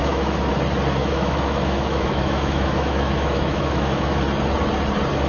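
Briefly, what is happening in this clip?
Kubota MX5200 tractor's four-cylinder diesel engine running steadily under load, with the PTO-driven New Holland haybine mower-conditioner running behind it, cutting hay.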